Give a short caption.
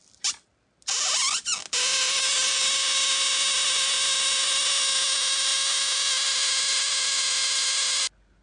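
High-voltage arc from a homemade flyback-transformer generator, drawn between a wire and a fluorescent lamp's pin, buzzing and whining. Its pitch swoops up and down with several breaks.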